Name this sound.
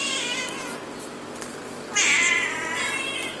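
cat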